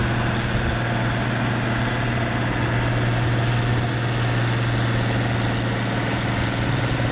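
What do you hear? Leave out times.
Allis-Chalmers One Ninety XT tractor engine running under heavy load as it pulls a weight-transfer sled.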